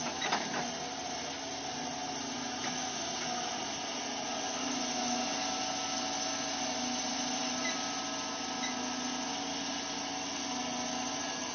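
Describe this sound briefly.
Doosan DX210W wheeled excavator's diesel engine running steadily under hydraulic load while its rotating stone grab works boulders, with a steady whine and hiss.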